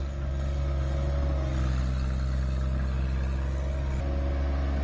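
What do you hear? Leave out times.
John Deere 1025R compact tractor's three-cylinder diesel engine running under work.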